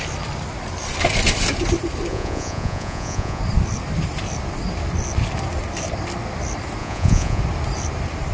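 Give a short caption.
Homing pigeons cooing softly in their loft aviary.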